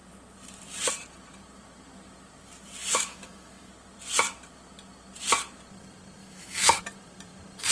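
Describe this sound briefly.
Kitchen knife slicing a Japanese long onion (naganegi) on a wooden cutting board.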